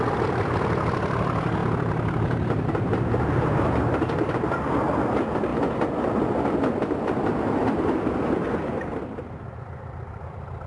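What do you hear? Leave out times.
Diesel locomotive engine working hard as it hauls a passenger train close past, loud and steady.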